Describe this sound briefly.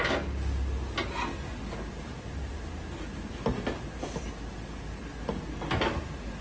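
Scattered clinks and knocks of steel bumper parts and bolts being handled and fitted to a truck frame.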